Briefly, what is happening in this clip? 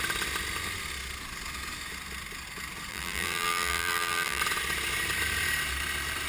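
Racing kart's engine heard from on board while lapping.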